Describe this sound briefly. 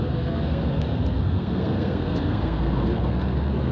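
Steady drone of motor traffic: vehicle engines running, with a few faint rising engine notes.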